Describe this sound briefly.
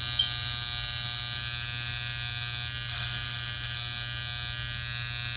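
Electric hair trimmer buzzing steadily as its blade works along the forehead hairline, doing the line-up.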